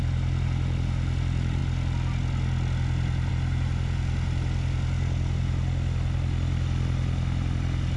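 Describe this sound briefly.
Cessna 182's piston engine running steadily at low taxi power, a constant low drone with no change in pitch.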